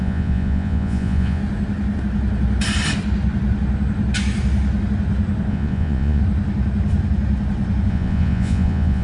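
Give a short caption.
Amtrak passenger train led by a GE Genesis diesel locomotive approaching and rolling past along the platform. A steady low hum and rumble grows louder.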